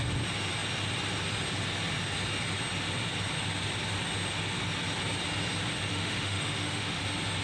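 Steady drone of running machinery in a ship's engine room. A low hum underneath drops away about half a second in, and the drone then holds level.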